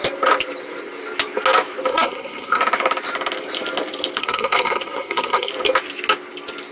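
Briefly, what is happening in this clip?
Hands kneading glue and baking soda into slime in a clear glass bowl: irregular sharp clinks against the glass, with softer rubbing and handling noise in between.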